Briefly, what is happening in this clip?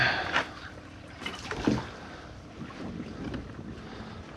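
A small jack crevalle landed beside a kayak.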